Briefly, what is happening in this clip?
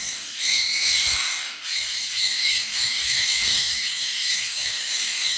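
Many caged birds, parrots among them, calling all at once in a steady high chatter with shrill squeals.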